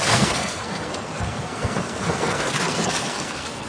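Wind buffeting the microphone over choppy lake waves washing against shore rocks, with a stronger gust a moment in.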